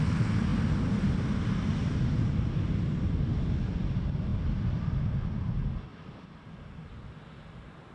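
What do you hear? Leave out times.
Boeing 737's twin jet engines spooling up for take-off and the airliner rolling past on its take-off run.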